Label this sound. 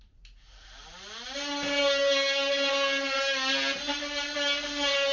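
power tool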